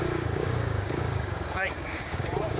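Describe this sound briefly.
A small motorcycle's engine running at a steady, low riding pace, heard from the rider's seat.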